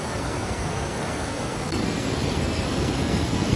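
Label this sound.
river rapids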